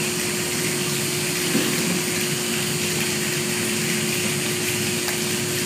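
Steady room noise in a large gymnasium: an even hiss with a constant low hum and no singing.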